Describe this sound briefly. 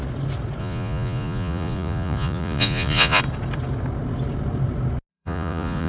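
Kitchen knife cutting through a stack of thin wrapper sheets on a bamboo cutting board: light taps and scrapes over a steady low hum.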